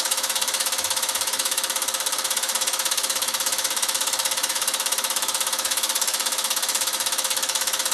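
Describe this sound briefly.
Cine film projector running: a steady mechanical whirr with a constant hum and hiss that does not change.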